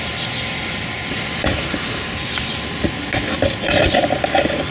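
One sharp metallic click, then a quick run of light metal clicks and clinks a couple of seconds later, as of small metal parts or tools being handled.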